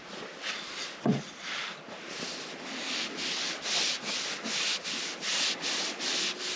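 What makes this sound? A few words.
cloth rubbing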